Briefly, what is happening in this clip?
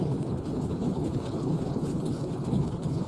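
Steady low rumble of rain and wet-road tyre noise heard inside the cabin of a Renault Zoe electric car, with no engine note, and two brief thumps.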